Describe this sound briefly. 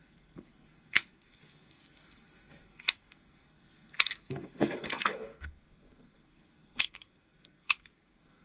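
Scattered sharp plastic clicks and taps from a hot glue gun being worked.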